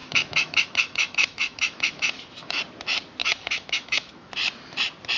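A nail file block scraping rapidly back and forth across a natural fingernail, about five short strokes a second with a couple of brief pauses, filing off the dead nail layers to prepare it for a patch.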